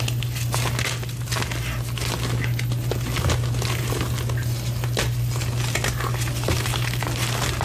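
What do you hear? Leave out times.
Hands squeezing and crumbling chunks of reformed gym chalk (chalk powder pressed back into blocks) into loose powder: dense, irregular crackling and crunching with a few sharper snaps scattered through.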